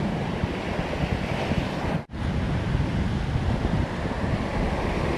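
Sea surf washing and foaming over low shoreline rocks, with wind buffeting the microphone. The sound cuts out for a moment about one and a half seconds in.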